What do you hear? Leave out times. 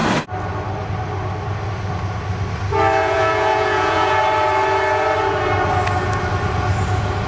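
A freight train's cars rumble past.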